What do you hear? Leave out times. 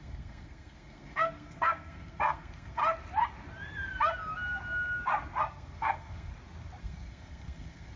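Rutting elk: bouts of short, sharp clacks and yips.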